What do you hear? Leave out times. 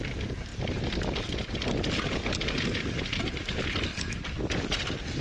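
Wind buffeting the action camera's microphone as a mountain bike runs down a dirt trail, with frequent small clicks and knocks from the bike clattering over the rough ground.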